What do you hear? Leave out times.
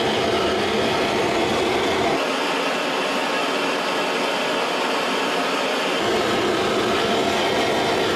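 Hose-fed gas blowtorch burning with a steady, loud rush of flame while heating brass parts to silver-soldering temperature.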